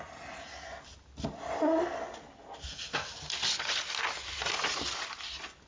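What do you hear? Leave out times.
A large sheet of origami paper being handled and folded.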